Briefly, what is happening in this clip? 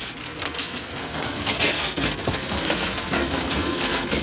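Hydraulic concrete crusher jaws on an excavator crushing reinforced concrete: repeated spells of loud crunching and cracking as the concrete breaks, with short lulls between bites, over the steady running of the excavator's engine.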